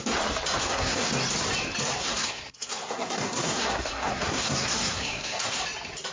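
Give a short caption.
Busy clatter of dishes, pots and cutlery being handled at a kitchen counter, full of knocks and clinks.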